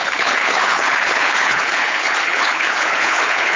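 Large audience applauding: dense clapping that breaks out suddenly and holds steady.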